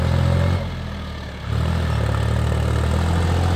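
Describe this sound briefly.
John Deere 5045 D tractor's three-cylinder diesel engine running under load while pulling a cultivator through wet, muddy soil. Its pitch rises and falls a few times, and the sound breaks off briefly several times.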